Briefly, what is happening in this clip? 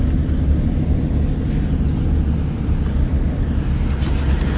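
Steady low rumble of a car's engine and tyres on the road, heard from inside the cabin while driving.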